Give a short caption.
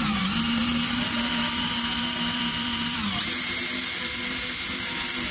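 Makita DTD157 cordless brushless impact driver running free with no bit and no load, so its hammer does not engage.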